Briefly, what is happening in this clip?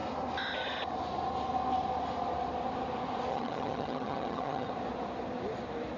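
Diesel freight train with two locomotives leading, rumbling across a railroad bridge and getting louder as it comes closer.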